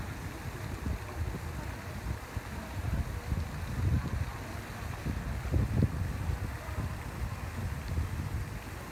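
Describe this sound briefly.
Fountain jets splashing steadily into a stone basin, with people's voices in the background.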